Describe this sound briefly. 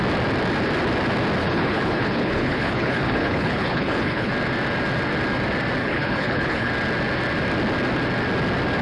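Radio-control DC-6B scale model's engines and propellers running steadily in flight, with air rush, picked up very loud by a camera mounted on the model; a thin steady whine sits over the noise.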